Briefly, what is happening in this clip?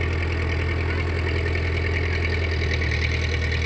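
Powertrac Euro 55 tractor's diesel engine running steadily as it pulls an implement through the field.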